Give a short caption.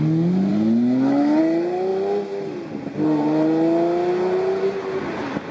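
Lamborghini Murcielago's 6.2-litre V12 accelerating hard as the car pulls away.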